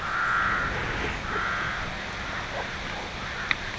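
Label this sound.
crow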